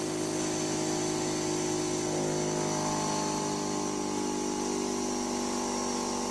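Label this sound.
air compressor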